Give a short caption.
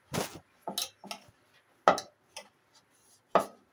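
Hand kneading semolina-and-flour dough in a plastic bowl: irregular knocks and taps as the knuckles press the dough against the bowl, some sharp.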